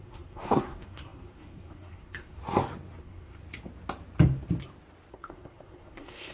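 Close-miked eating sounds: a person slurping food from a bowl held to the mouth and chewing, with short wet mouth noises and a few sharp clicks, about one every second or so.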